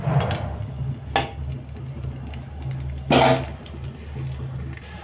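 Metal kitchenware knocking against a metal kadhai: a sharp click about a second in, then a louder, longer clatter about three seconds in, over a low steady hum.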